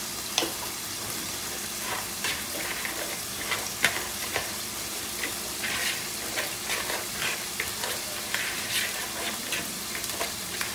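Ground beef and onions sizzling steadily in a skillet, with irregular sharp crackles throughout. Shredded cabbage and carrots are being tossed by hand in a plastic mixing bowl.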